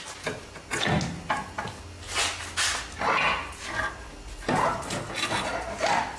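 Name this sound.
hand tools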